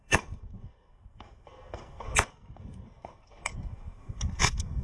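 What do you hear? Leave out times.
Semi-automatic pistol firing about fifteen single shots, heard from the shooter's own position.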